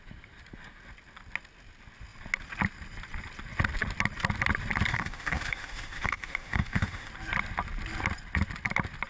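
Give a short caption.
Mountain bike rattling over a rough dirt singletrack: rapid sharp clicks and knocks from the frame, chain and bars over bumps, with the low rumble of the tyres on dirt.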